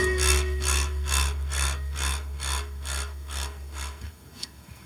Sound effects > Other mechanisms, engines, machines
Heavy Spring 04
garage, noise, spring